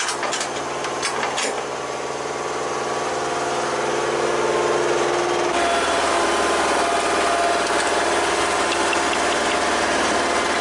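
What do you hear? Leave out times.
An engine running at a steady idle.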